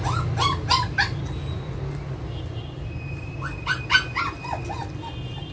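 Six-week-old puppy whimpering in short, high yelps as oral dewormer syrup is squirted into its mouth: about four near the start and another run of five or six around four seconds in.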